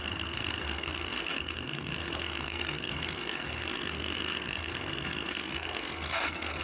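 A small engine idling steadily. A much louder sound cuts in about six and a half seconds in.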